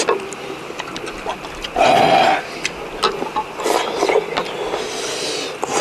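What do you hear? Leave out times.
People eating hot seafood porridge with spoons: irregular slurps and blowing on the hot spoonfuls, with spoons clicking and scraping against the bowls.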